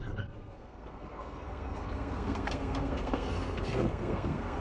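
Dashcam recording of a vehicle on the move: steady engine and road rumble that dips about a second in and then grows louder, with a few faint knocks and a sharp click near the end.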